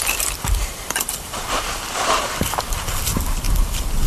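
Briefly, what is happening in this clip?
Ice being broken and cleared by hand from a garden bed.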